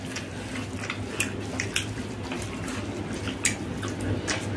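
Wet clicks and smacks of hand-eating rice and egg omelette curry: fingers squishing rice into the curry on the plates, and chewing mouths. The clicks come irregularly, several a second, over a low steady hum.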